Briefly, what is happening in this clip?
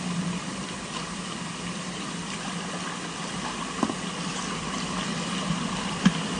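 Rushing water of a whitewater river heard from a kayak.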